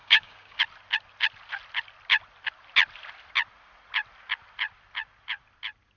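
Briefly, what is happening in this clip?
Coots calling.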